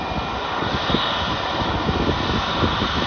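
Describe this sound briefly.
Airbus A321neo jet engines running at taxi power, a steady whine over a rushing noise that grows gradually louder as the airliner taxis toward the listener.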